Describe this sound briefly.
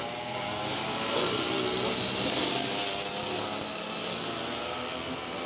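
Several 116cc underbone racing motorcycle engines revving hard as the bikes pass close by, one after another, through a corner, their pitch rising and falling as each one goes past.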